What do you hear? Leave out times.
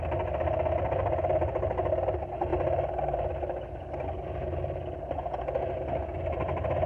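Porter-Cable scroll saw running steadily, its reciprocating blade cutting through a thin wooden sheet as the piece is turned around the pattern.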